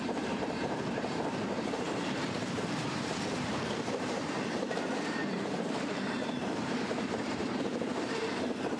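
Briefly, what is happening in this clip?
Double-stack intermodal freight train's loaded well cars rolling past at close range: a steady, loud rumble of steel wheels on the rail with light clicks scattered through it.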